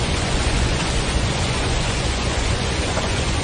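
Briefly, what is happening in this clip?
Steady rain, an even hiss without a break.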